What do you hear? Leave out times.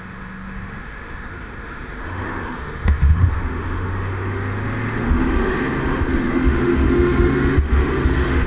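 Personal watercraft engine pulling away and running at speed. Its pitch rises and falls with the throttle, over a heavy rumble of wind and rushing water.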